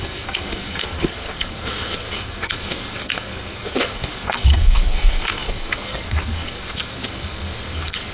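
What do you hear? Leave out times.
A person chewing and biting food from a pork cutlet lunch box close to a microphone, with sharp clicks now and then from chopsticks on the plastic tray.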